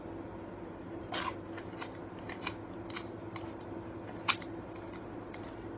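Small plastic fork scraping and tapping inside an instant-noodle cup as the last noodles are scooped out: scattered light clicks, one sharper click about four seconds in, over a faint steady hum.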